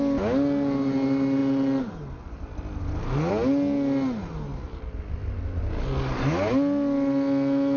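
A 2023 Polaris 9R Pro RMK snowmobile's two-stroke twin is revved three times. Each time the pitch climbs quickly, holds for a second or two and drops back to idle. The sled's track is spinning to dig snow out of a pit.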